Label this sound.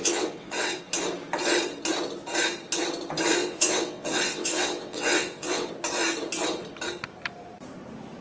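spatula in pan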